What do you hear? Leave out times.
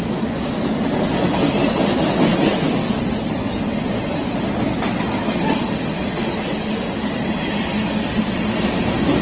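Freight train cars (boxcars and tank cars) rolling past close by: a steady, loud rumble of steel wheels on the rails that swells and eases as the cars go by.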